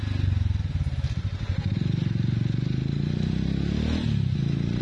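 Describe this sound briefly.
Motorcycle engine heard from the rider's seat while riding along a street.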